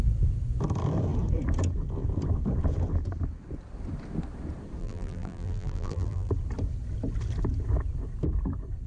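Wind buffeting the microphone with a rough low rumble, over scattered clicks and knocks from rod, reel and kayak handling as an angler standing in a kayak reels in a small largemouth bass. A sharper burst comes just before the end as the fish is swung out of the water.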